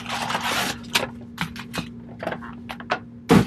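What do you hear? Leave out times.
Foil packs of 2020 Bowman baseball cards being torn open, with wrappers crinkling and cards handled in irregular rustling bursts.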